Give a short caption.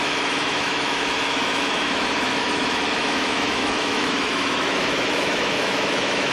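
Single-screw palm oil press running steadily under power, with its drive engine going at a constant pace: an even machine noise with several steady tones.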